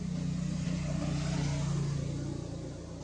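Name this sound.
vehicle engine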